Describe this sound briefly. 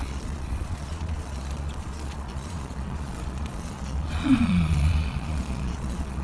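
Steady wind and rolling rumble on the microphone while riding a bicycle along a paved path.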